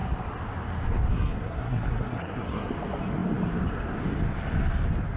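Wind buffeting the microphone over a steady distant engine drone with a faint held tone.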